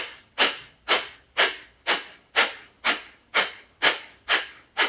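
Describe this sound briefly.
Kapalbhati breathing.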